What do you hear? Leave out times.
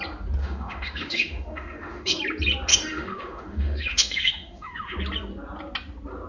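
Budgerigars chirping and chattering: a continuous run of short, sharp chirps in quick succession, with warbling chatter between them.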